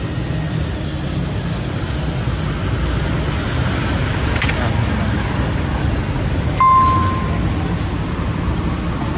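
Steady low rumble of street traffic. A sharp click comes about halfway through, and a single ringing metallic ding a couple of seconds later fades away in under a second.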